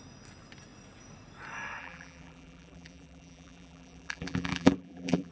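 Stainless-steel Victorinox SwissTool multi-tools being handled, with a soft rustle about one and a half seconds in and then a quick cluster of metal clicks and clacks near the end as the tools knock against each other and the desk.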